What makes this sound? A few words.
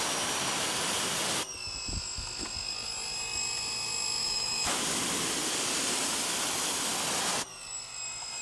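pressure washer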